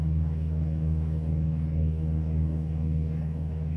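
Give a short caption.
Light airplane's engine and propeller running steadily, an even low drone heard from inside the cockpit.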